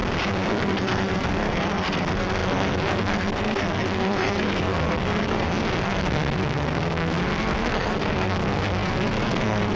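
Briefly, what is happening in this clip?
Black Mamba H-quad quadcopter's motors in flight, a loud, distorted hum buried in heavy hiss. Its pitch wavers as the throttle changes.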